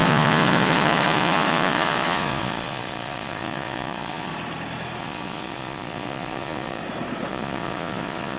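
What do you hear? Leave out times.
John Deere loader tractor's diesel engine running steadily at idle, picking up in speed and loudness a couple of times.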